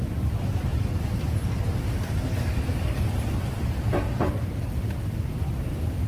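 Steady low rumble of heavy vehicles passing close by, with two short horn beeps about three and a half seconds in.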